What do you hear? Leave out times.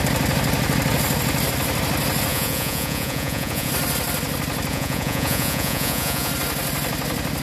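Home-built bandsaw sawmill running steadily, its blade sawing lengthwise through a dry acacia log: a continuous machine drone with the hiss of the cut, swelling slightly a couple of times.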